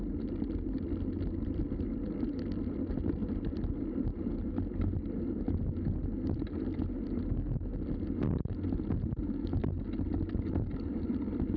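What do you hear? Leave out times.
Bicycle ridden fast over a rough dirt trail, heard from a bike-mounted camera: a steady rumble of tyres and wind, with frequent sharp rattles and knocks over the bumps.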